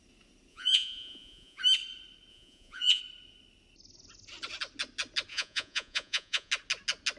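Bird calls: three short, sharp calls about a second apart, then a rapid, even run of notes at about six a second.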